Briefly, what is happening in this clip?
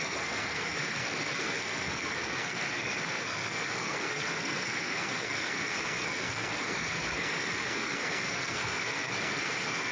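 Heavy tropical downpour: a steady hiss of rain falling and splashing on wet ground.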